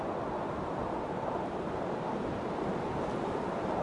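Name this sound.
wind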